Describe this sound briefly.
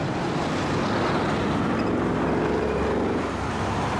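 Heavy diesel engine of a fire water tender pulling away under load amid road traffic.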